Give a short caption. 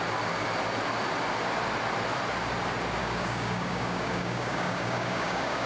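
KiHa 85 series diesel railcars pulling out along the platform, their Cummins diesel engines running under power with a steady low engine note over the rumble of wheels on the rails.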